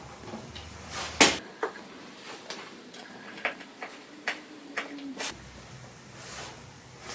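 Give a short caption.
Scattered clicks and knocks of a knife being fitted into the clamp of a wooden knife-sharpening jig and the clamp screw being tightened with a screwdriver.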